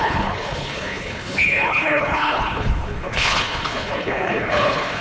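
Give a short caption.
Voices of spectators calling out in an ice hockey rink, echoing in the hall.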